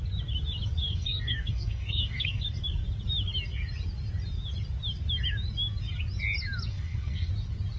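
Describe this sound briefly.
Small birds chirping and twittering over and over, high-pitched, over a steady low rumble of outdoor background noise.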